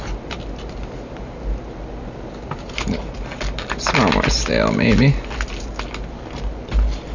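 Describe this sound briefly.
Foil-laminate MRE ration pouch crinkling and tearing as it is opened by hand and crackers are slid out, in scattered clusters of rustles and clicks.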